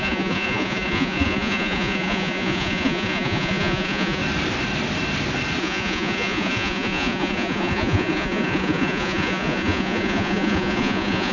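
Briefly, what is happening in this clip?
Freight train of covered hoppers and tank cars rolling past at a grade crossing: a steady, continuous rumble of wheels on rail, with several steady high tones sounding over it.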